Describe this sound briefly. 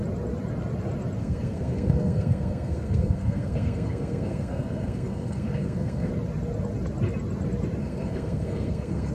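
Low, steady rumble of a distant Airbus A321neo airliner's jet engines on final approach, mixed with wind buffeting the microphone, which makes the level wobble.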